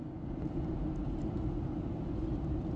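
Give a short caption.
Steady passenger-cabin noise of a Boeing 737-800 in flight: the even rush of airflow and the drone of its CFM56-7 turbofans, with a continuous low hum.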